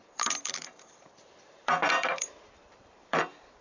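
Metal clanks as steel hydraulic-cylinder parts and a screwdriver are handled and set down on a steel work table during seal removal. There are three separate clatters, the middle one ringing briefly.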